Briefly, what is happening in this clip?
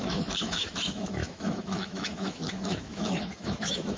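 Wild animals squealing and growling in a scuffle between cheetahs and warthogs, in many short irregular cries over a lower pitched drone.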